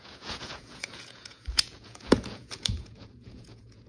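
A few soft thumps and sharp clicks: a toy walkie-talkie being handled close to the microphone, and bare feet walking on a wooden floor.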